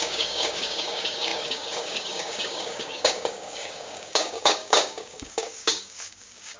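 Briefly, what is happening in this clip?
Fried rice with cabbage sizzling in a steel wok while a metal ladle scrapes and clanks against the wok as the rice is stirred and tossed. The sharp clanks come irregularly.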